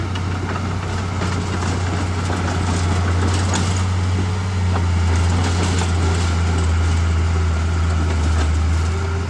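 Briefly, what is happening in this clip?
Diesel engine of heavy earthmoving machinery running, its low drone swelling and easing as the load changes, with a few brief rattles.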